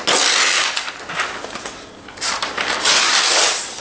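Protective paper wrap rustling as it is pulled off a laptop by its tab, in two bursts of about a second each: one at the start and one near the end.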